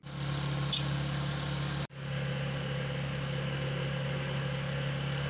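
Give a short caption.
Small vehicle's engine running at a steady pitch, loud and close, heard from inside the open passenger cab while riding along a road.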